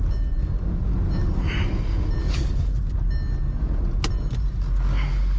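Car running with a loud, steady low rumble, and one sharp click about four seconds in.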